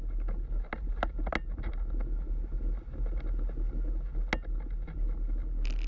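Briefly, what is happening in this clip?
Open vintage army-style jeep on the move, heard from the side of the body.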